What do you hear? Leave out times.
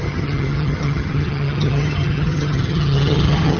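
Street traffic: the engines of passing cars and motor scooters running in a steady low rumble.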